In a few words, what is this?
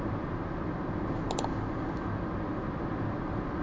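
computer mouse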